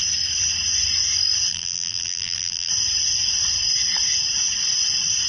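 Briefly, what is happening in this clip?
Late-summer night chorus of crickets and katydids: steady, overlapping trilling in two pitch bands, one high and one lower, carrying on without a break.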